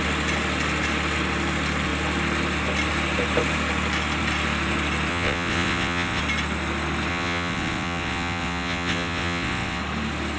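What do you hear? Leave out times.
1988 David Brown 1594 tractor's diesel engine running steadily under load while pulling a plough through the soil.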